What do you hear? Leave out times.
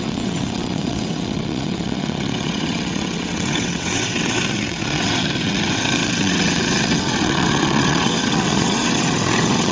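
The engine of a large-scale radio-controlled Yak-55 model aircraft runs steadily at low throttle as the plane taxis in on grass.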